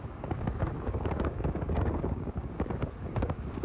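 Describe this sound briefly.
Wind buffeting the microphone: loud, gusty, crackling low-pitched noise that keeps rising and falling.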